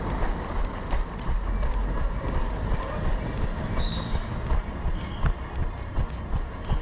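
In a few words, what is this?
footsteps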